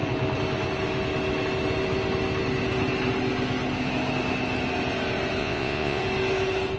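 Dual-head automatic riveting machine running steadily with a mechanical whine, dropping off sharply near the end.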